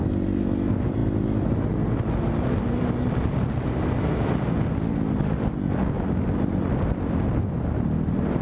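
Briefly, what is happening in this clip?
250cc four-stroke single-cylinder motocross bike ridden hard on a dirt trail, the engine heard close up as it revs up and down through the gears.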